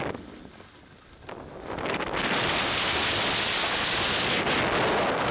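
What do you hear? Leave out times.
Wind noise on the microphone of a camera carried by a skier going downhill.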